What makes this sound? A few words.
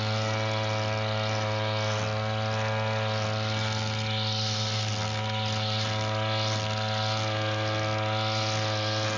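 brush cutter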